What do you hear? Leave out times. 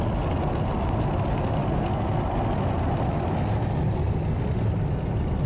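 Steady low rumble of a car driving on an open road, heard from inside the cabin: tyre and engine noise with no changes.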